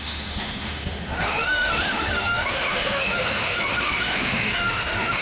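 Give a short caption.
High-pitched whine of a WPL RC crawler's small electric motor and gear drive as the truck climbs.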